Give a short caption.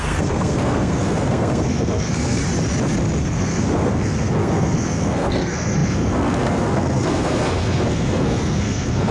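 Strong storm wind rushing and buffeting hard against the microphone in a blizzard, loud and continuous.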